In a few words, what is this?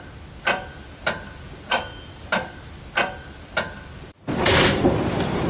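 clock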